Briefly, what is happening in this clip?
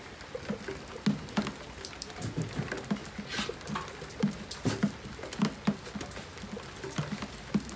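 Rain pattering.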